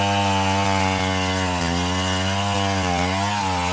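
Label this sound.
chainsaw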